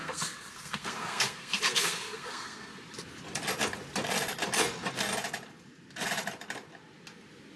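Clicks and rattles from working the controls of a Camp27 kerosene camping heater, its wick knob being turned to ready it for lighting. The clatter thins out after about six and a half seconds.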